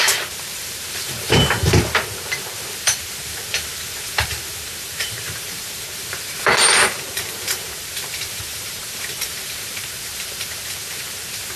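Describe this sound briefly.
Bosch oscillating multi-tool's motor winding down.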